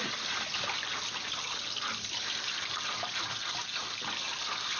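Tap water running steadily into a sink as sea cucumbers are rinsed under it.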